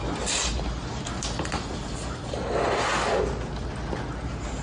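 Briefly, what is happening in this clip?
A latex balloon being blown up by mouth.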